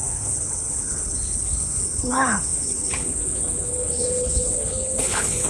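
A steady, high-pitched insect drone that holds unchanged throughout.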